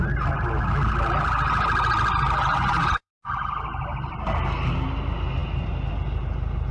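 Police car siren: a wail sweeping up and down a few times a second, then switching to a fast warble held at one high pitch. The audio drops out for a moment partway through, and after it the siren goes on more faintly over the low rumble of traffic.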